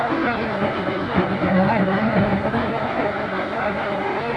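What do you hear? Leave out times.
B-1B Lancer's four General Electric F101 turbofan jet engines running steadily on the ground, a constant jet rush with no change in pitch or level.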